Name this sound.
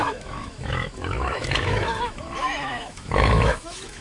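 wild boar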